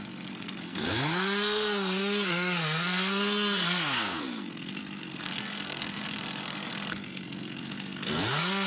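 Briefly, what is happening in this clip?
Stihl MS 362 C two-stroke chainsaw revved from idle to full throttle in two bursts.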